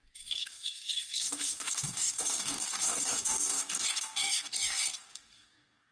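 Wire whisk beating egg, sugar, salt and yeast in a glass bowl: fast scraping and clinking of the wires against the glass, stopping shortly before the end.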